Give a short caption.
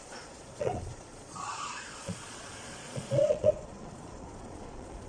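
Chicken, carrots and onion in a pan on the stove sizzling steadily in freshly added water.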